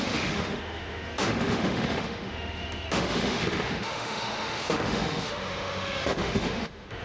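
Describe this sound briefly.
Tank guns firing live rounds on a range.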